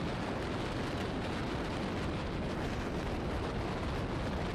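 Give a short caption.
Loud, steady rush of wind on the microphone of a moving road vehicle, mixed with road noise, with no breaks.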